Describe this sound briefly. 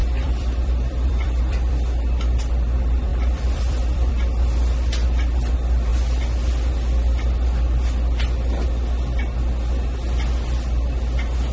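Steady low rumble throughout, with faint scattered rustles and ticks from bed linen being handled.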